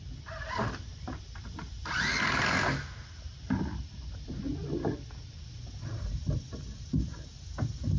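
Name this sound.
cordless drill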